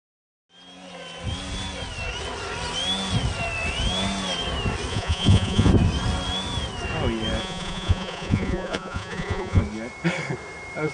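The electric motor and propeller of a radio-controlled biplane whine as it prop-hangs, starting about half a second in. The pitch wavers up and down with the throttle and drops sharply once near the end. Gusts of wind buffet the microphone underneath.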